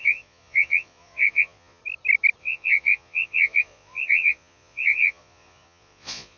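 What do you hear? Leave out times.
Female quail calling.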